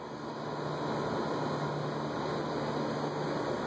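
Trane Voyager packaged rooftop HVAC unit running, a steady mechanical hum with a low drone underneath, a little louder after the first second.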